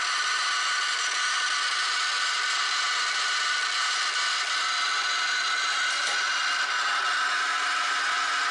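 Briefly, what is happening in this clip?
Leather splitting machine running steadily: a continuous mechanical whir with several fixed high tones.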